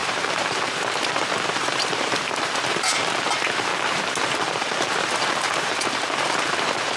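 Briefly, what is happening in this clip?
Steady rain falling.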